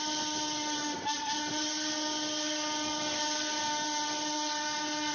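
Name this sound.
steam whistle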